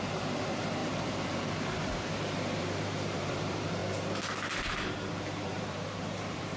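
A steady low machine hum with a hiss over it, and a brief scuffing rustle about four seconds in.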